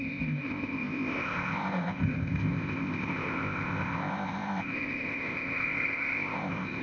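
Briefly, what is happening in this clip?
Single-cylinder four-stroke engine of a YCF 125cc pit bike running hard on track, heard from an onboard camera, its pitch repeatedly dropping and climbing again with the throttle. A steady high whine and wind rush sit under it.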